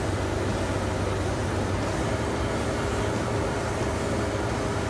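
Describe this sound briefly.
Isuzu Trooper 4JX1 turbodiesel four-cylinder running with its exhaust rushing out of the tailpipe right at the microphone, a steady tone over a low hum.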